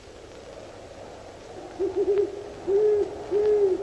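An owl hooting: a quick run of three short hoots about two seconds in, then two longer hoots at the same pitch.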